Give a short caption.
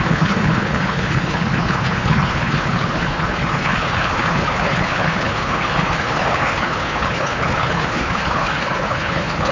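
Model coal train rolling past on layout track.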